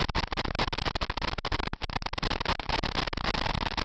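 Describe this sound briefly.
Loud, steady wind rush over the microphone of a camera riding on a motorcycle at road speed.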